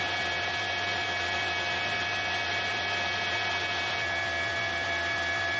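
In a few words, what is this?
electrical hum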